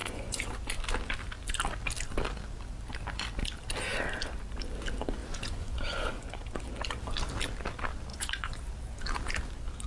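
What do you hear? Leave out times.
Close-miked eating of spicy cooked shellfish: shells cracked and peeled apart by hand, with biting and chewing. Many sharp crackles and clicks come throughout.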